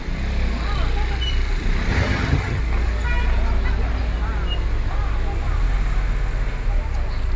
Fangbang Road, Shanghai - Walking through the old neighborhoods
Walking through the old neighborhoods, Market, Fair, The crowd gathered on the street, Voice chat, Traffic Sound, Binaural recording, Zoom H6+ Soundman OKM II